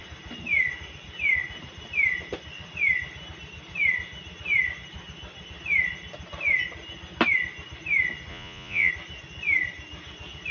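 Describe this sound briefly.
A night animal calling steadily.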